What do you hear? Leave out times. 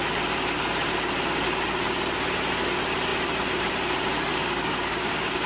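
Band sawmill running steadily as its blade cuts lengthwise through a large mahogany log, with a steady mechanical hum.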